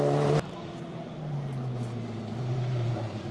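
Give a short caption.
Rally car engines at full throttle, revving up and falling away through gear changes as a BMW 3 Series Compact and a Mitsubishi Lancer Evolution pass in separate clips.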